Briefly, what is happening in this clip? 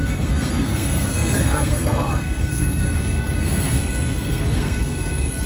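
Union Pacific mixed freight train's cars rolling steadily past at a grade crossing: a continuous loud rumble of wheels on rail.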